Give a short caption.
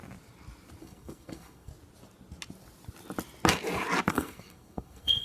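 Colored pencil scratching and tapping faintly on lined paper.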